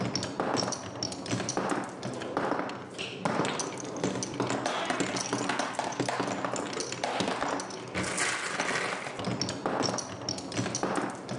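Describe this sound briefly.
Many marbles rolling and clattering down a Hape Quadrilla wooden marble run: a dense, constant stream of clicks and clinks as they hit the wooden rails, the spirals and each other.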